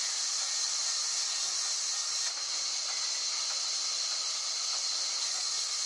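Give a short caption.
Sawmill saw ripping a crooked log lengthwise, a loud, steady high-pitched hiss of the blade cutting through the wood.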